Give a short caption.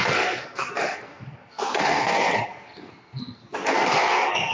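Squash rally.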